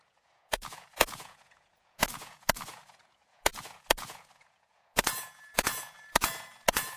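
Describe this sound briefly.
Unsuppressed AR-15 rifle with a 16-inch Geissele Super Duty 5.56 barrel firing: four quick pairs of shots.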